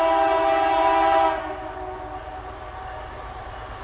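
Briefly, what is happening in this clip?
Canadian Pacific diesel freight locomotive's horn sounding the grade-crossing signal: two long blasts, a short one and a final long one, a multi-note chord over the low rumble of the approaching locomotives.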